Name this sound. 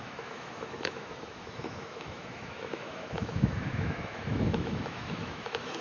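ambience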